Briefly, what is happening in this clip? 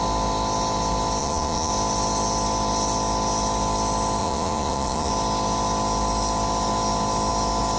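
Nebulizer machine running with a steady buzzing hum as it delivers a dose of aerosolized citric acid or saline through the face mask.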